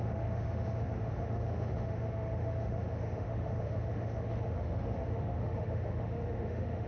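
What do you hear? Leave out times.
Feed wagon's engine running steadily as it delivers mixed ration along a cow shed feed passage: a continuous low hum with a faint steady higher tone.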